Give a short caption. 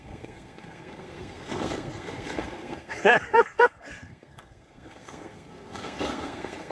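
Water rushing and splashing around a swimmer being towed alongside a sailboat under sail, with wind on the microphone.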